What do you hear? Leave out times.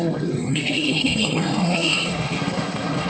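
Motorcycle riding through traffic: the engine running under heavy wind rush on the microphone.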